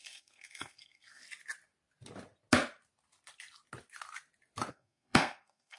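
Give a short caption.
Hen's eggs being cracked open and broken into a large plastic bowl: a scatter of soft taps and shell crunches, with two sharp cracks.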